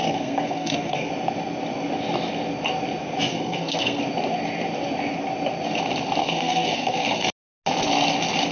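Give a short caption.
Cats eating from a plastic tray: many small clicks and crunches of chewing and lapping, over a steady low hum in the room.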